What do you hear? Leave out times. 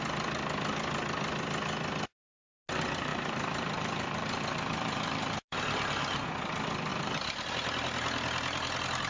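Front-end loader tractor's engine running steadily close by as the machine moves.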